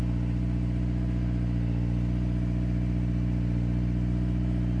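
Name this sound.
car exhaust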